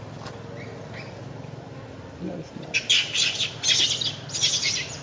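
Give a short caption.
Birds chirping.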